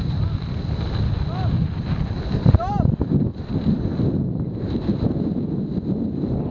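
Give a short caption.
Wind buffeting a helmet-mounted camera's microphone as a downhill mountain bike descends a snow course at around 40 km/h, with the bike and tyres rumbling over the snow underneath.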